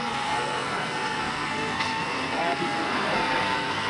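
Indistinct voices of people gathered around, over a steady hum.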